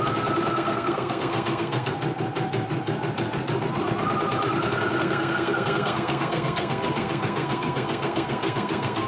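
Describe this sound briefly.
CNY E900 computerised embroidery machine stitching a design.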